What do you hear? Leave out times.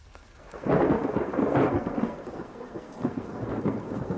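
Thunderstorm: faint rain.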